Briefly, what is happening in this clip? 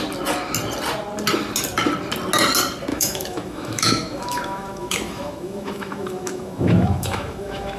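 Metal spoon and fork clinking and scraping against a ceramic plate, with chewing in between.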